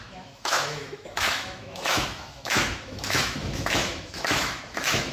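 Rhythmic clapping in unison, about ten sharp claps at a little under two a second, echoing in a large hall.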